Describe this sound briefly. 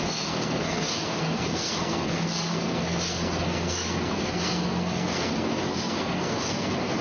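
Large B&W marine diesel engine running.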